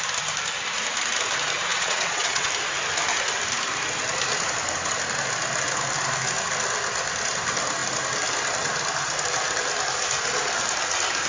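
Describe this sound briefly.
TOMIX N-gauge JR Shikoku 5000 series and 223 series 5000 'Marine Liner' model train running on plastic track: a steady, high-pitched whirring rattle from its small motor and wheels.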